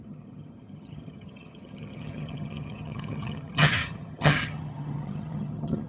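A car driving up out of an underground garage ramp, its engine and tyres getting louder as it nears, then two loud clunks less than a second apart as its front and rear wheels go over a rubber speed bump. There is a lighter knock near the end.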